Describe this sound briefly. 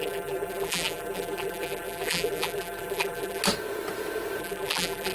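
Lid bars of a plastic cable drag chain being snapped by hand.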